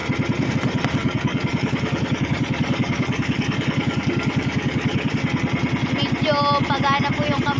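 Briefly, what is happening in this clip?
Outrigger boat's engine running steadily underway, with an even, rapid pulsing beat.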